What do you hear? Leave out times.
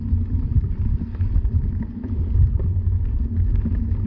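Fat-tyre mountain bike rolling along a dirt trail: a steady low rumble of tyres and wind buffeting the camera microphone, with a few light clicks and rattles from the bike.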